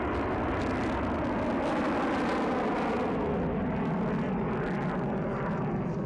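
Lockheed Martin F-22 Raptor's twin Pratt & Whitney F119 turbofans on afterburner: a loud, steady jet roar, fading a little near the end as the jet climbs away.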